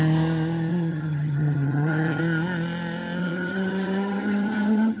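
Renault Clio rally car's engine pulling hard through a hairpin. The note holds fairly steady, climbs in pitch about four seconds in, then cuts off suddenly.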